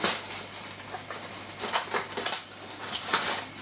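Plastic grocery bag and food packaging rustling and crinkling in irregular short bursts as items are handled and taken out, over a steady low hum.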